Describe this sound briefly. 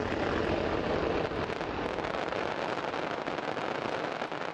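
Fireworks display.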